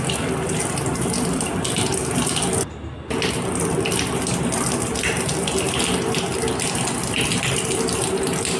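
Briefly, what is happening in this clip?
Steady rushing hiss, like running water.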